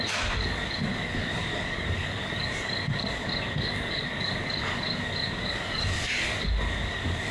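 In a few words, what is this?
insect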